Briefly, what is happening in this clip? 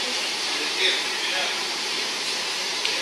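Steady hiss inside a stationary diesel passenger railcar, with faint voices in the background.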